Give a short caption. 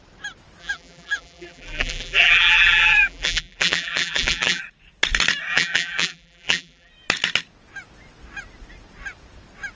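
Goose honking.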